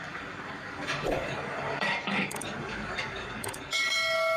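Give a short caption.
Steel wheel rim of a tractor-trolley tyre ringing like a bell when struck.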